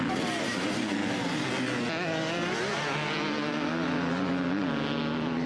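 Motocross dirt bikes revving hard, the engine pitch rising and falling with the throttle.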